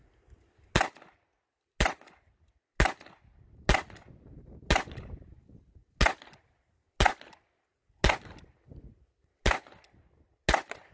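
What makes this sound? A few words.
pistol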